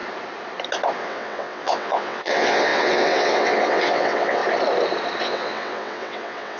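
A few sharp clicks, then steady running water that starts suddenly about a third of the way in, with another click near the end.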